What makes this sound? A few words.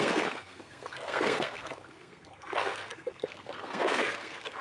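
water splashing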